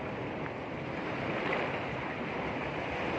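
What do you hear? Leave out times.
Small waves breaking and washing up a sand beach.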